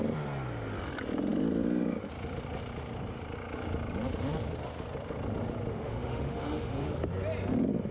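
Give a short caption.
A KTM 300 EXC two-stroke single-cylinder enduro motorcycle engine, revving up and down repeatedly as the bike is ridden slowly along a twisty forest trail. There are a few brief drops in engine note between bursts of throttle.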